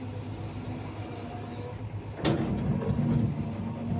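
Caterpillar hydraulic excavator's diesel engine running steadily. About two and a half seconds in there is a sharp knock as the bucket comes down into the earth, followed by a rougher, louder working sound as it digs.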